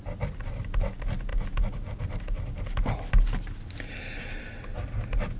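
Marker pen writing on paper: a run of faint, short scratching strokes as a word is written out, a little louder about four seconds in.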